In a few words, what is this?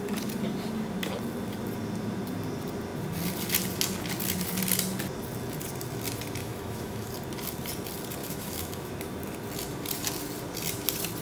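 scissors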